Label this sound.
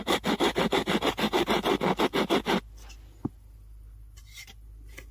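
knife on wood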